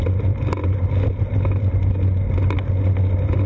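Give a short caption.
Steady loud low rumble of wind and riding vibration on a seat-post-mounted GoPro Hero 2 while a bicycle rolls along a concrete sidewalk, with faint light knocks scattered through it.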